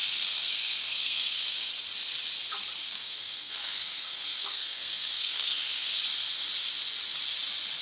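Strips of soy-marinated sirloin sizzling as they sear in olive oil in a frying pan over a very high flame: a steady, high hiss.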